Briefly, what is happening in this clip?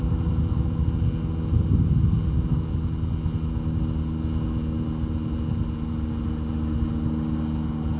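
A steady low mechanical hum made of several fixed tones.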